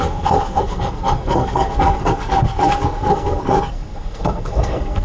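An old ruler scraping Goo Gone-softened sticker residue off a lawnmower engine's blower housing, in quick repeated strokes about four a second. The strokes stop about four seconds in.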